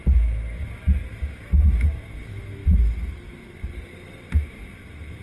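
About five muffled low thumps spread over a few seconds, with a couple of sharp clicks, from an inline hockey goalie's skates and leg pads shifting right in front of the goal-mounted camera.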